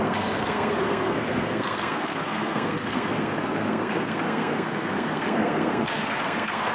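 Steady, loud noise of ice hockey play in a rink, with skates scraping on the ice.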